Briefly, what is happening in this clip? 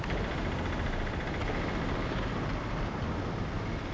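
Steady rush of wind and tyre noise from a mountain bike ride.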